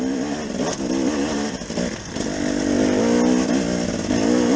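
2017 KTM 250 EXC two-stroke enduro motorcycle engine revving under way on a rocky trail, pitch rising and falling with the throttle; it eases off briefly about two seconds in, then pulls hard again.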